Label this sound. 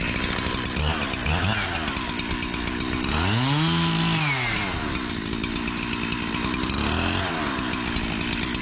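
chainsaw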